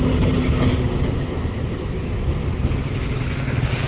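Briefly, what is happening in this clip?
Electric multiple unit (EMU) local train passing close by, its wheels clattering over the rail joints with a steady motor hum.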